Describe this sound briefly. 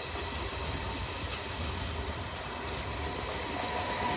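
Passenger train coaches rolling past on the rails: a steady low rumble with wheel clicks.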